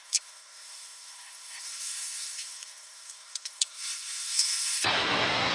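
Epoxy resin being poured from a plastic mixing bucket onto a wood slab, with two sharp scrapes near the start and faint scraping and scattered ticks after them. About four and a half seconds in, a steady rushing hiss starts abruptly: a tool blowing over the fresh epoxy to bring the bubbles out.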